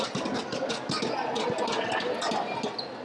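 Handball game sounds on an indoor court: a run of scattered light knocks and slaps from players' feet and the ball on the hall floor, with faint voices in the hall.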